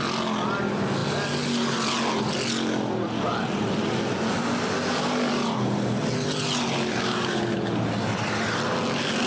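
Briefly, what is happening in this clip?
A field of street stock race cars running hard through a turn, engines blending in a steady din. Several cars pass close by in turn, each with a falling pitch as it goes past.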